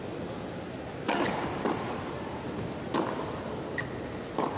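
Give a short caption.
A tennis rally on an indoor carpet court.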